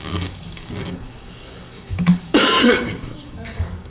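A person's single loud cough about two and a half seconds in.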